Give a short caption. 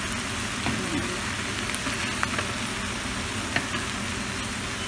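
Corned beef and cabbage filling sizzling steadily in a hot frying pan.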